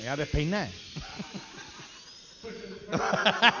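Men laughing and chuckling into stage microphones, their voices wavering up and down; it dies down about a second in and breaks out louder again near the end.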